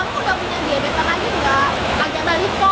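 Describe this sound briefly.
Steady rain, an even rushing noise that holds at the same level throughout, with voices and laughter breaking in here and there over it.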